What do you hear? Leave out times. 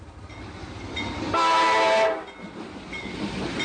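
Multi-chime air horn of an approaching diesel freight locomotive sounding five blasts, the last four in the long-long-short-long grade crossing signal. After the last blast the rumble of the locomotives passing, with wheels clicking over the rails, swells up.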